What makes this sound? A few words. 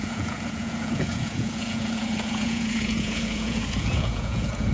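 engine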